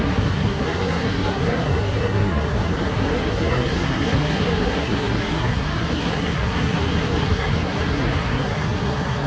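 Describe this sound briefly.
Airbus A340-600 on its landing roll-out, its four Rolls-Royce Trent 500 turbofans making a steady rumble with a held engine whine that falls slightly in pitch as the jet slows.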